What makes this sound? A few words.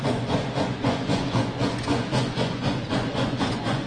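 steam locomotive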